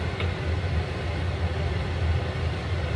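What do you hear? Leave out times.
Steady low mechanical hum.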